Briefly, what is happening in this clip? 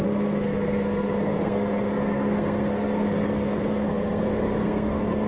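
MAN LE 280 B truck's diesel engine running steadily under way, a loud constant drone.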